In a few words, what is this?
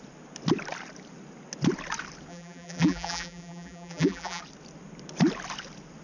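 catfish clonk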